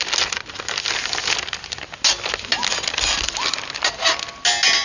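Packaging crinkling and rustling as parts are unwrapped and handled, with one sharp knock about two seconds in.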